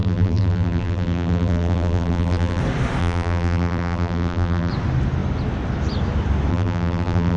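Steady outdoor city ambience: a low rumble of traffic and wind on the microphone, with a few faint, short high chirps.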